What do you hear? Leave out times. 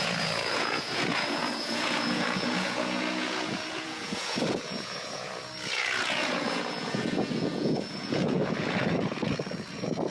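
Mikado Logo XXtreme 800 electric radio-controlled helicopter flying aerobatics, its rotor blades whooshing over a steady high whine from the drivetrain.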